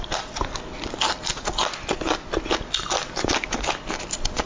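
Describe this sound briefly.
Close-miked eating sounds: steady wet chewing with many small crisp bites and crackles, as raw red chili peppers and chili-coated enoki mushrooms are bitten and chewed.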